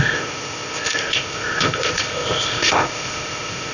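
About six light, sharp clicks of a small plastic paint pot being handled and opened, quick and irregular.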